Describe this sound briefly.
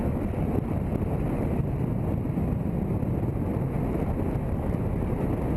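Steady, low wind rush over the microphone of a camera on a moving motorcycle, mixed with the bike's engine and road noise.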